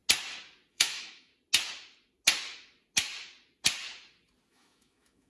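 Two steel spheres struck together seven times through a sheet of paper held between them, about one strike every three quarters of a second. Each strike is a sharp clack with a short ringing decay.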